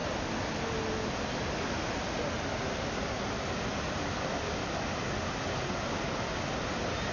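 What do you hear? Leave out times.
Niagara Falls pouring: a loud, steady rush of falling water with no break.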